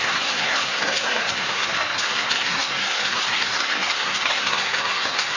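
Crowd applauding: steady clapping from players, families and spectators.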